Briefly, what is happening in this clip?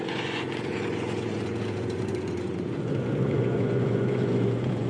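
Ski-Doo snowmobile engines running steadily.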